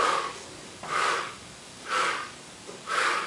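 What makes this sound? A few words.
breathing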